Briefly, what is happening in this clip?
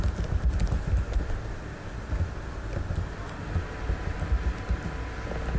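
Irregular clicking and soft thumping of typing on a computer keyboard, over a steady low hum.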